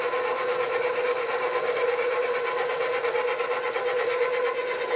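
Electric stand mixer running at a steady speed, its flat beater turning through flour and egg batter in a stainless steel bowl: a steady motor whine.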